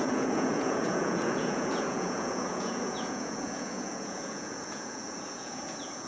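Boeing 737 jet rolling out on a wet runway after landing, its engines and the spray off the tyres making a loud rushing roar. The roar fades steadily from about one and a half seconds in as the airliner slows and moves away. A steady high insect trill runs underneath.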